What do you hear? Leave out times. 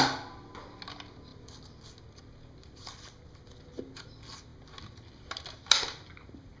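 Nerf Nite Finder, a single-shot spring-plunger dart blaster, being cocked and fired: four loud, sharp snaps with smaller clicks and clacks of the mechanism between them.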